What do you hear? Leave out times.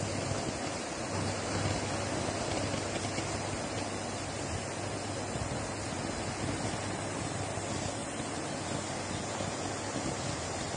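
Oxy-fuel cutting torch hissing steadily as its jet cuts through steel plate.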